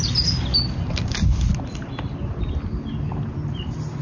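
Small birds chirping in the background over a low steady hum, with a single dull thump about one and a half seconds in.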